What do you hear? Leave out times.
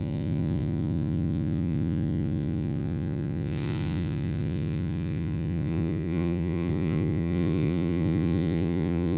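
Electric trolley car No. 832 getting under way and rolling up close.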